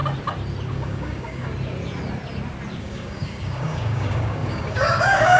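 A rooster crowing once, a pitched call of about a second and a half near the end.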